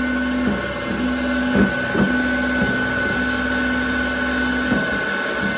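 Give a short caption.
Little Machine Shop benchtop CNC mill engraving an aluminium plate. The spindle gives a steady high whine, while the lower hum of the axis stepper motors starts, stops and changes pitch as the table moves. Short clicks and knocks from the cut run throughout.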